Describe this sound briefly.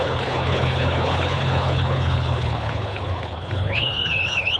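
Tatra 8x8 trial trucks' diesel engines working under load on a steep, rutted off-road climb, the engine note rising and falling.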